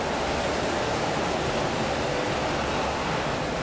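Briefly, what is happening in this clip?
Automatic tunnel car wash running on a car.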